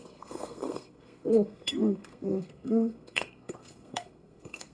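Noodles being slurped, then metal forks clinking against bowls in a few sharp clicks, with four short vocal sounds from an eater in the middle.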